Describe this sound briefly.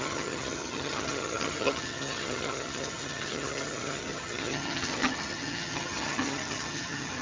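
Nama vertical slow (auger) juicer running steadily, grinding cucumber and lemon. There is a low hum that swells and fades, and a few sharp cracks as pieces are crushed.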